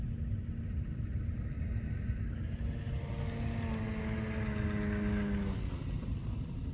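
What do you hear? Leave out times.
Radio-controlled Magnus-effect twin rotorcraft in flight: a steady high whine over a low rumble.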